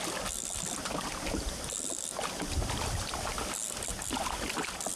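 A hooked fish thrashing at the water's surface, splashing in about three bursts, over a steady low rumble.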